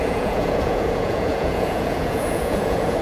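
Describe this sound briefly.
A DF4B diesel-electric locomotive hauling passenger coaches passes at speed.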